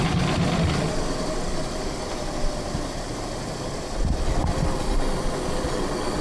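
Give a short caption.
Briggs & Stratton LO206 kart engine, a single-cylinder four-stroke, starting up and running, its revs rising and falling over and over as the throttle is worked.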